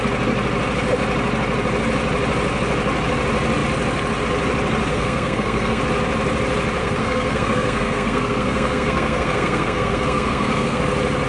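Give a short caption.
A mini tractor's engine idling steadily, with an even, unchanging note.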